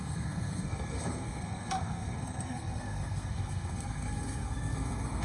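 Steady low roar of a gas burner under a street-stall wok, with three sharp metal clinks of a ladle against the pans.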